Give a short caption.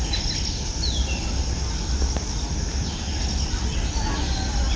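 Birds chirping over quiet rural background noise.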